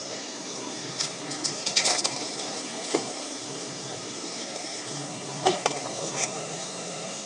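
Kobelco hydraulic excavator's diesel engine running steadily, with a few sharp knocks and clatters about two seconds in and again near six seconds as the machine works the dirt.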